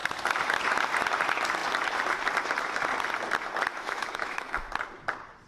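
Audience applauding, many hands clapping together, thinning to a few last separate claps near the end.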